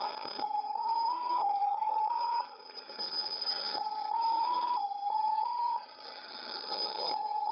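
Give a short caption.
Unidentified shortwave signal on 9485 kHz, heard in upper sideband through a Sony ICF-2001D receiver.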